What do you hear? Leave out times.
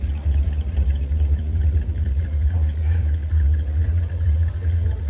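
Steady, loud low rumble with faint voices in the background.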